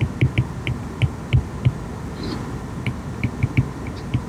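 Stylus tip tapping on a tablet's glass screen while handwriting a word: a quick, irregular series of faint clicks.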